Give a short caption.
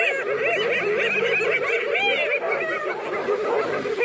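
A pack of spotted hyenas giggling together, many rapid high-pitched laughing calls overlapping without a break.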